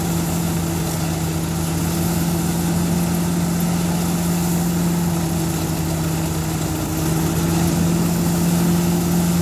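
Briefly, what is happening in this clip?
Tractor-driven Gautam groundnut thresher running steadily while groundnut vines are fed in, a loud continuous drone of the tractor engine and the thresher's drum.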